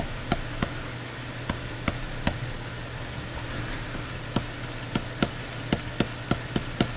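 Stylus nib tapping and stroking on a graphics tablet while painting: a run of light clicks that come closer together in the second half, about three or four a second, over a low steady hum.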